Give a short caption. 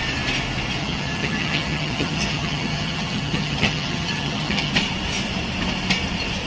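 Passenger coaches of a diesel-hauled train rolling slowly past as it pulls out, wheels clicking irregularly over rail joints above a low steady hum.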